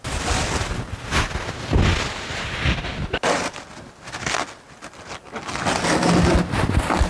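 Plastic sheeting rustling and crinkling in irregular handfuls as it is bunched up and pulled out of a wooden boat's cockpit, with a few light knocks. A steady hum takes over near the end.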